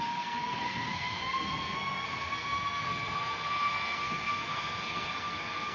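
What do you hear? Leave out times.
Southwest Boeing 737 twin jet engines spooling up to takeoff thrust.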